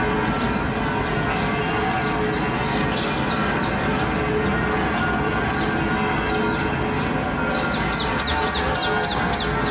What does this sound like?
Soundscapes > Urban
Sevilla bells birds cars 19 may 2024
Sounds of church bells pealing, birds tweeting and distant traffic in Seville, Spain in 2024. Recording device: Samsung smartphone.
Spain, birds, Sevilla, church-bells